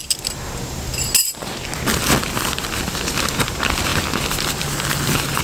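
Tent stakes clinking, with a sharp clack about one and a half seconds in as they are set down. Then the rustle and crinkle of a nylon stuff sack being handled and opened.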